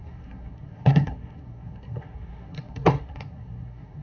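Two sharp knocks about two seconds apart, with a few lighter ticks between them: hands gripping and moving a plastic action figure to turn it around.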